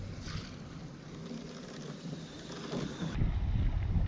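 Wind buffeting a camera microphone aboard a boat at sea, over the wash of water. It grows louder and deeper about three seconds in.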